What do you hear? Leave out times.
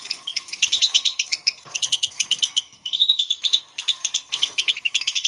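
European goldfinches twittering: fast runs of high chirps, nearly continuous with brief pauses. This is the wild goldfinch contact call, which birds use to call to one another.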